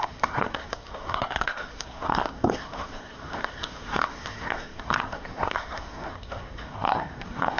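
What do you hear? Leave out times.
Close-up biting and crunching on shards of a fired clay pot.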